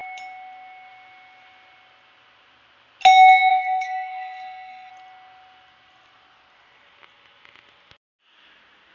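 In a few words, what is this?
bell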